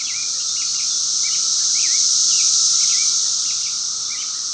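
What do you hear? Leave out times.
A chorus of Brood X 17-year periodical cicadas.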